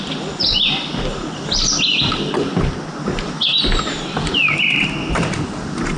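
A bird calling repeatedly: short calls, each opening with a quick sweep in pitch, coming about once a second and sometimes in pairs.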